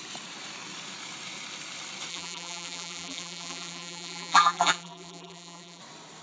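Steady hiss of a small pot of water heating over a lit DIY alcohol stove, with a metal pot lid clanking twice as it is set back on the pot about four seconds in.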